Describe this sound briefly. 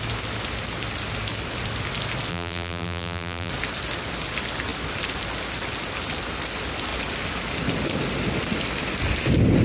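Heavy, steady rain.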